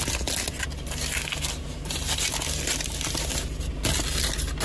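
Aluminium foil wrapper crinkling and crackling as it is pulled open around a chapati, over a steady low hum.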